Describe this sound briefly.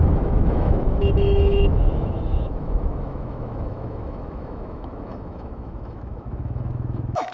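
Bajaj Pulsar RS200's single-cylinder engine running under way, with heavy wind rush.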